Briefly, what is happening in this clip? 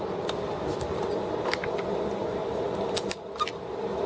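Scattered small clicks and taps of laptop parts being handled as the plastic cover and the CPU heat sink are pried up and lifted out. A steady background hum runs underneath.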